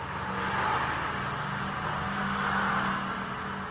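A motor vehicle engine running steadily, with a rushing noise that swells twice, about a second in and again near three seconds.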